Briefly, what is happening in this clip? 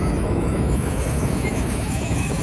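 2012 New Flyer C40LF compressed-natural-gas city bus pulling away from a stop and accelerating past, its engine and drivetrain running with a steady low rumble.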